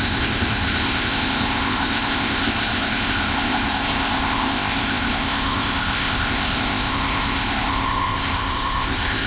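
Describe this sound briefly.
Band sawmill running steadily: a constant machine drone with a high hiss while a waru log is fed through the saw blade.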